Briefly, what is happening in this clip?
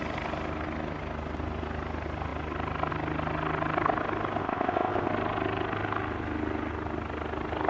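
Helicopter passing low overhead, very loud.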